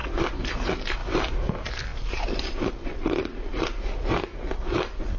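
Close-miked crunching of shaved ice being chewed, a quick steady run of crisp crunches at about three a second.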